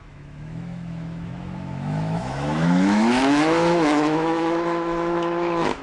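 Car engine and exhaust revving up hard as the car accelerates away: the pitch climbs steeply, dips briefly as if at a gear change about four seconds in, and holds high and loud before cutting off sharply about six seconds in. A short rush of noise follows as it fades.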